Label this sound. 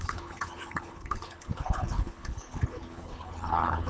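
tennis ball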